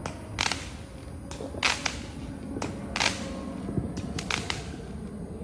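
Fireworks going off around the neighbourhood: about seven sharp bangs and cracks at irregular intervals, each with a short echoing tail.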